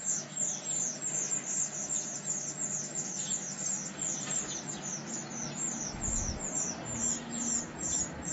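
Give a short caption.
A brood of nestlings calling to be fed.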